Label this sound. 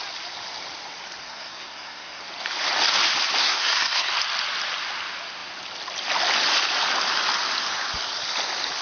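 ocean waves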